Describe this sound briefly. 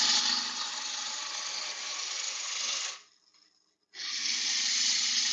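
A roughing gouge cutting into a spinning beech blank on a wood lathe, rounding it: a loud, dense hiss of shavings being sheared off.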